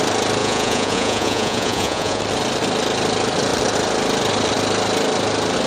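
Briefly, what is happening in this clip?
Riding lawn mower engines, one of them a Cub Cadet's, running steadily as the mowers are driven.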